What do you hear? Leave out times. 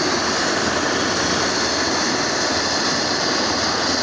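Helicopter running on the ground, its turbine and turning rotor making a loud, steady noise with a high whine.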